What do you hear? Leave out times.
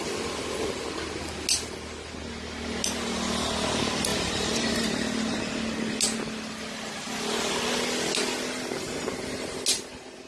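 About six sharp, irregularly spaced clicks from hand work on a bundle of automotive wires, over a low steady hum.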